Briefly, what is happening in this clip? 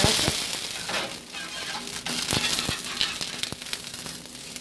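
A corn tortilla dipped in chicken broth and oil sizzling on a hot comal griddle.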